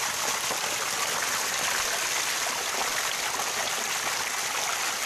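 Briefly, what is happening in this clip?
Spring water pouring over rocks in a small fall, a steady splashing rush.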